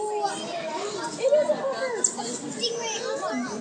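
Many children's voices chattering and calling out at once, overlapping in a crowd, with one louder call about one and a half seconds in.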